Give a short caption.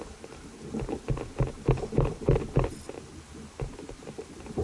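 Water slapping and knocking against a fishing kayak's hull at sea, in irregular knocks and thumps.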